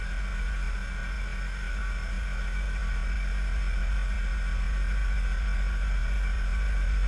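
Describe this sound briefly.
Vintage Humber 14-40 four-cylinder engine running steadily on a test stand chassis, a smooth even low hum that slowly gets louder. It runs smoothly now that its magneto has been put right.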